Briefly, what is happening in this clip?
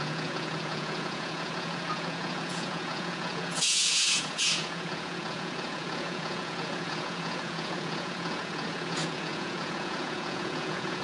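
Heavy army truck diesel engines running steadily.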